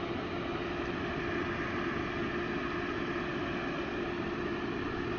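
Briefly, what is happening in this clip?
NEXGADGET personal space heater running, its fan giving a steady whoosh.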